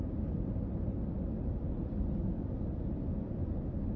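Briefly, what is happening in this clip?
Airbus A319 cabin noise heard from a window seat over the wing: a steady low rumble from the jet engines and the aircraft rolling on the ground, with a faint steady hum.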